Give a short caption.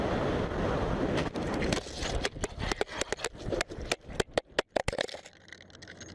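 Motorcycle crash: steady rush of wind and riding noise on the microphone.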